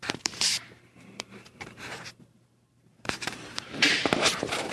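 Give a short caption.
Handling noise from the recording phone as it is propped up on the floor: irregular scraping and knocks as it rubs and bumps against the microphone, with a couple of short silent gaps.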